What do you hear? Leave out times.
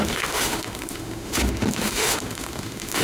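Purple foam-bead slime being squeezed and stretched by hand: crackling and crinkling with irregular sharp pops as the slime and its air pockets are pulled apart. A faint steady hum sits underneath.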